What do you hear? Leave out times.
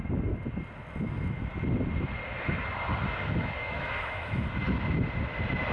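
Boeing 737's twin CFM56 jet engines at takeoff thrust as it rolls and lifts off.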